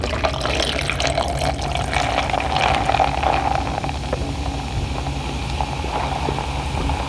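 Carbonated ginger ale poured from a can into a plastic cup, fizzing and crackling. The pouring tone rises in pitch as the cup fills.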